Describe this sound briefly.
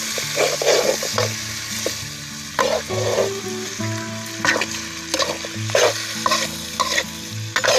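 Pork pieces sizzling in a large aluminium kadai as they fry in their own rendering fat, stirred with a metal spoon that scrapes and clicks against the pan now and then.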